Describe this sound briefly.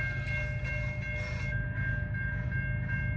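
Freight locomotive's five-chime air horn, a Nathan P5, sounding one long chord over the diesel rumble of the approaching train.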